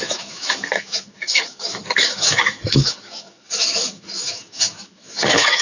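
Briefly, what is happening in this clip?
Cardstock being handled and pressed together by hand: scattered soft rustles and small crinkles.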